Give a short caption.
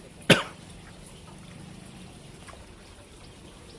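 Water trickling steadily.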